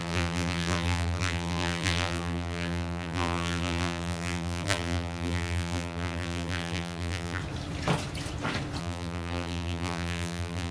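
Water pouring from a hose pipe onto a soaked fleece blanket on a concrete floor, with irregular splashes and slaps as the blanket is trodden underfoot. A steady low hum runs underneath.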